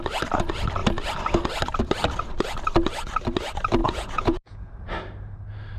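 A bicycle ridden over rough ground: a dense, loud crackle and rattle of tyres and frame that cuts off abruptly about four and a half seconds in. After that it is much quieter, with a steady low hum and a few short breath-like puffs.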